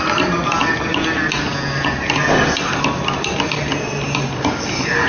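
Metal spoon stirring halo-halo in a tall glass, quick irregular clinks of the spoon against the glass, a few a second, as it churns the shaved ice.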